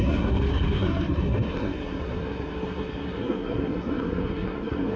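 Freight train cars rolling past on the rails. The wheel noise falls off sharply about one and a half seconds in, leaving a fainter, steady rumble of the receding train.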